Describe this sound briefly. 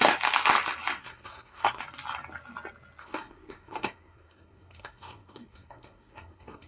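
Plastic packaging being handled and unwrapped.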